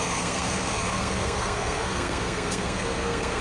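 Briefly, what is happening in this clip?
2014 Dodge Avenger's 3.6-litre Pentastar V6 engine idling steadily.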